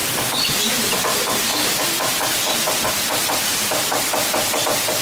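Woodpecker tapping on wood: a steady train of light knocks, about four or five a second, starting about half a second in. The pace is slow, the separate strokes of a woodpecker pecking for food rather than the fast roll of drumming.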